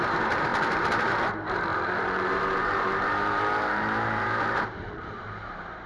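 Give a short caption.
Supercharged 4.2 V8 of an Audi A4 B5 drift car, heard from on board, revving up hard under throttle.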